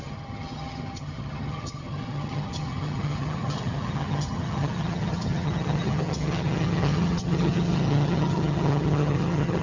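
Diesel-electric locomotive hauling a passenger train approaches and passes. Its engine rumble grows louder through the first half and stays loud. Sharp clicks from the wheels on the rails come about once a second.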